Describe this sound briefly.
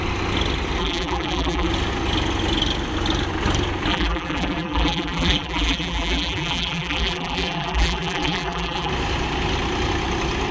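Swaraj XT tractor's diesel engine running under load, pulling a loaded trailer with its rear wheels digging into sand.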